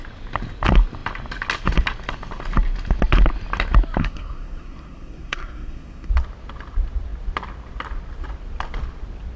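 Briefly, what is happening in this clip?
Roller hockey play.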